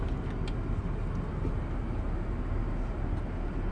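Steady rushing cabin noise inside a Boeing 787's crew rest compartment, the airframe's air and engine noise, with a soft knock near the end.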